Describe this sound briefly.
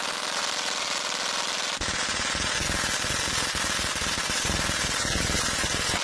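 Belt-fed .22 LR machine gun firing long, continuous bursts.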